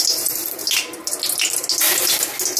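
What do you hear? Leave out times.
Cooking oil heating in an iron karahi on a gas stove, crackling and spitting in small irregular pops.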